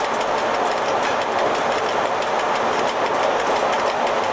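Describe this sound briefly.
Steady running noise heard from inside the cab of an FS E.656 electric locomotive moving along the track at speed.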